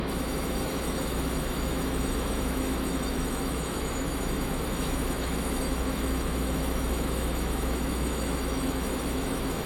Ershui Station, Changhua County - At the station platform
At the station platform, The train passed, The train arrived at the station, lunar New Year
Binaural recordings, Sony PCM D100+ Soundman OKM II
Ershui Township, 光聖巷25號, 15 February 2018